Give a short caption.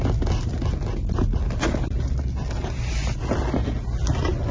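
A slice of pizza being pulled from a cardboard pizza box: soft tearing and scraping of crust, cheese and cardboard with scattered small clicks.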